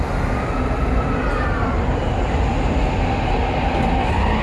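Toei 5500 series subway train pulling away, heard from inside the car: the Mitsubishi full-SiC VVVF inverter and traction motors whine over a steady low running rumble. The whine sags a little, then from about three and a half seconds in climbs steadily as the train accelerates.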